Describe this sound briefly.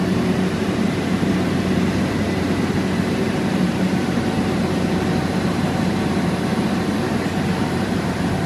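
Heavy diesel engine of asphalt paving machinery running steadily with an even low drone, heard close up from aboard the machine.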